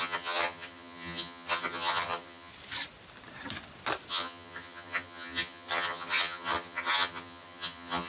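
Irregular small clicks and ticks of foam adhesive dots (Dimensionals) being picked off their backing sheet with a fingernail and pressed onto card stock.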